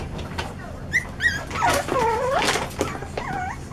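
Five-week-old Yorkshire terrier puppies playing, giving a few short high whines and yips, the longest about two seconds in. Under the calls, the newspaper they are standing on rustles.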